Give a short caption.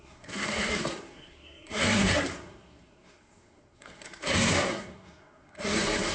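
Industrial flat-bed sewing machine stitching in stop-start runs.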